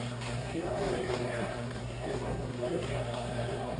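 Ice hockey game sounds in a rink: distant voices calling out over the ice, with scattered clicks and knocks of sticks, puck and skates, over a steady low hum.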